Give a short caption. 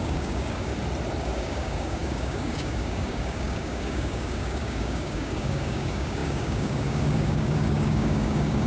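Steady rush of water flowing over a concrete spillway, with a low wind rumble on the microphone.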